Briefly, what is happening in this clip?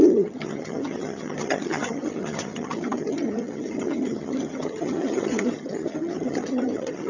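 Racing pigeons cooing: a cock bird's repeated low, rolling coos as it puffs up and turns to court a hen.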